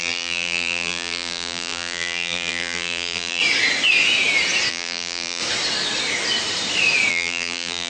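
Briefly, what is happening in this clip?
A chorus of many birds chirping and calling at once: short, quick notes that rise and fall, overlapping continuously over a faint steady hiss.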